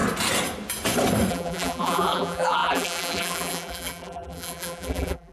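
A manual wheelchair tumbling down a flight of concrete steps: a long run of clattering, banging metal-frame crashes that ends abruptly near the end.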